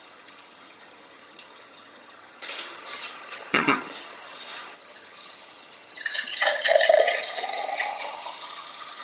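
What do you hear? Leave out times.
Sauce sizzling in a frying pan as rice balls grill in it.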